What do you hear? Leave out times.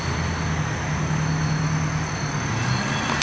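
Street traffic at an intersection: a vehicle engine runs with a steady low hum, over a constant traffic noise.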